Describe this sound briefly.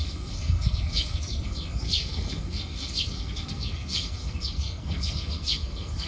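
Small birds chirping in quick repeated notes over a steady low outdoor rumble.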